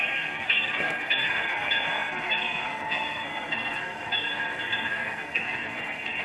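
Model train running along a layout: a steady rolling, rumbling noise with a short high tone repeating about every half second.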